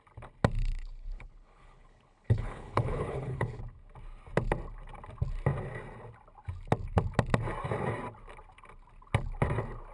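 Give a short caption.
Kayak paddling.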